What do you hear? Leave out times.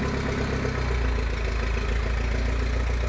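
Old forklift's engine running, a steady low rumble that gets heavier and shifts in level several times, as when it is being worked.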